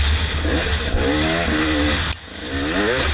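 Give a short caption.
Dirt bike engine revving up and down again and again as the rider works the throttle, heard from the rider's helmet.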